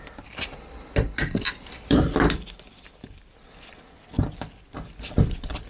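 Irregular light clicks and knocks of metal parts being handled as a Stromberg 175CD carburettor is taken apart by hand, with a few louder knocks midway.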